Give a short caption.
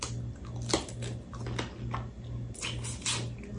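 Close-up mouth sounds of eating crab-leg meat: wet chewing and lip smacking, with many short sharp clicks scattered irregularly.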